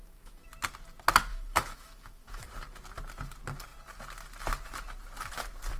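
Plastic poly mailer bag being slit open with a hobby knife and pulled apart by hand: a few sharp clicks and taps in the first half, then plastic crinkling and rustling.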